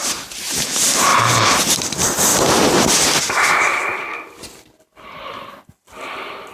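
Loud, close noises with a sharp click about three seconds in, then a person breathing faintly twice.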